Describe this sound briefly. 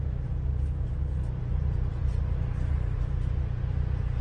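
Double-decker bus under way: a steady low rumble of engine and road noise.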